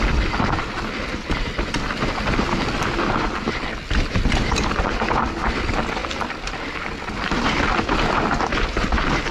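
Mountain bike riding down a dirt trail: tyres rolling over dirt and gravel with many small clattering knocks, wind buffeting the microphone. A sharp knock about three and a half seconds in.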